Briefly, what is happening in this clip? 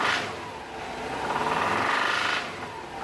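2009 Subaru Forester XT's turbocharged EJ255 flat-four engine cranked over briefly and started, settling to a steady idle.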